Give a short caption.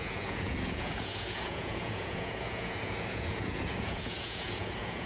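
Carpet extraction wand working across commercial carpet: a steady suction hiss.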